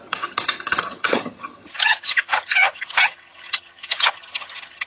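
Small hard parts being handled: a scatter of light clicks and jingling rattles, with a busier, louder flurry about four and a half seconds in.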